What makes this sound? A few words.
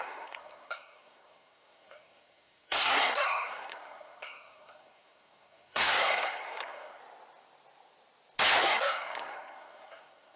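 revolver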